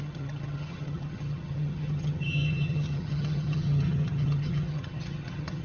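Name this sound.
rumble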